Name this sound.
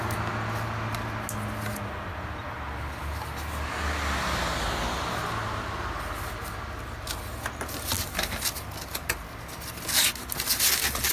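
handling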